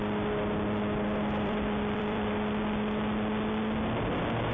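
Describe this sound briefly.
Extra 300 model aircraft's engine running in flight, heard very loud from the onboard camera together with rushing air.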